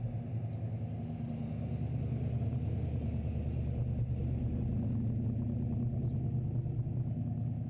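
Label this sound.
car engine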